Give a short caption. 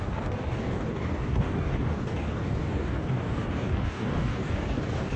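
Steady wind rush over the microphone of a Kawasaki Ninja 400 cruising at a constant pace, with the bike's parallel-twin engine and road noise underneath.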